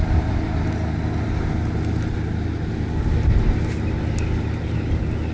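A distant engine droning steadily on one low pitch, with a low bump about three seconds in.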